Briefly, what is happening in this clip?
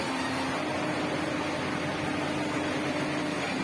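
Tata Hitachi excavator's diesel engine running steadily, a loud even drone with a faint hum.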